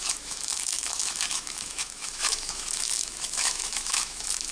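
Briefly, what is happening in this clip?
Sticky bread dough being squeezed, stretched and folded by hand in a glass bowl as butter is worked in and the dough comes together into a ball. It gives irregular soft sticky crackles and tearing.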